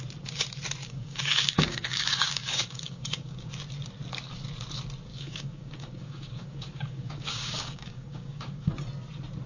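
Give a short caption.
Hands preparing a marinade: irregular crinkling and rustling with a few sharp knocks.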